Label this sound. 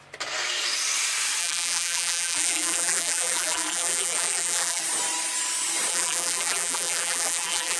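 angle grinder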